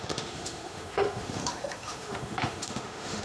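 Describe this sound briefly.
Thick carrot-and-milk gajar halwa mixture cooking in an aluminium kadai, with irregular bubbling plops and clicks.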